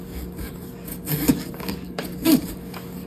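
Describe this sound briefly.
A small knife cutting and sawing through the rind of a raw pumpkin around the stem, making irregular short scraping, crunching strokes in bursts. A steady low hum runs underneath.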